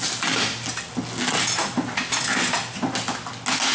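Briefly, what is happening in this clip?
Protective plastic film being peeled off the top of a rolling shutter's hood: irregular crackling and rustling with sharp clicks, and a few longer tearing stretches.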